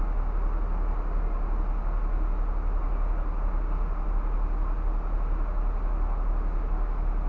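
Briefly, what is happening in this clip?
Scania coach's diesel engine idling with a steady low drone, heard from inside the driver's cab.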